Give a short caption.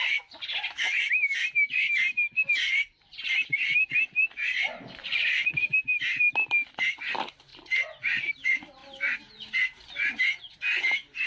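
Juvenile Asian koels begging: a fast string of high, wavering calls, one after another, the sign of hungry chicks asking to be fed.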